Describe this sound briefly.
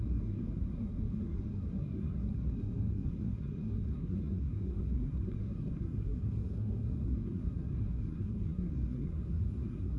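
Cabin noise of a Boeing 737-700 descending to land, heard from a window seat beside the engine: the steady drone of its CFM56-7B turbofan and rushing air, with a constant low hum.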